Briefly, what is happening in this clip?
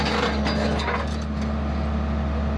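Tracked excavator's diesel engine running under hydraulic load as the bucket presses on the ground to work the machine back onto its track chain.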